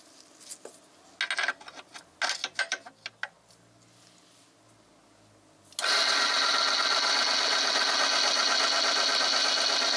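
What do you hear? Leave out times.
A few clicks as the oil-film testing machine is set up.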